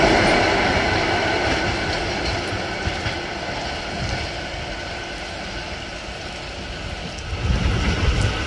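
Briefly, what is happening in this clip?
Passenger train coaches running past at speed, wheels rolling on the rails, the sound fading steadily as the train moves away.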